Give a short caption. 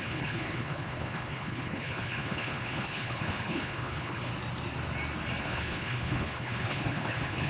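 Forest insect chorus: a steady high-pitched drone with faint rapid chirping.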